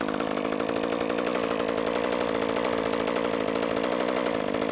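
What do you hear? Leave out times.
Echo CS-2511T top-handle chainsaw's small two-stroke engine running at a steady idle, loud and even.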